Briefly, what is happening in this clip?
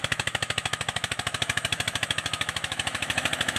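Diesel tractor engines chugging hard with a fast, even beat as they pull loaded sugarcane trolleys through deep mud.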